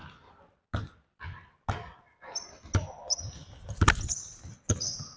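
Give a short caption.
Basketball being dribbled on a hardwood gym floor.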